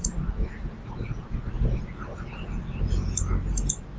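A few faint taps of a stylus on a tablet screen in near silence: a couple right at the start and a short cluster near the end.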